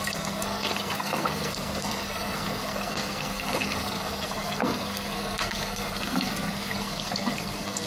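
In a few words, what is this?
deep frying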